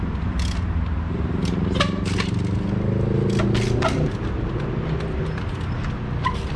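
Trials bike tyres and frame knocking and scraping against a concrete wall as a rider hops up onto it: a string of sharp knocks and clicks, over a steady low rumble of city traffic.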